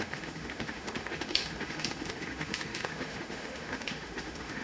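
Shabu-shabu broth bubbling steadily in the hot pot, with many small pops and one sharper click about one and a half seconds in.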